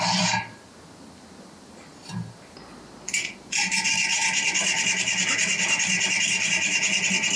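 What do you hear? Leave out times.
Hand file rasping against a 1070 carbon-steel knife blade to crisp up the plunge line.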